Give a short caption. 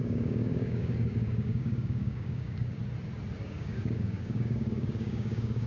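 Passing street traffic, mostly small motorcycle and motorcycle-sidecar tricycle engines, making a steady low drone.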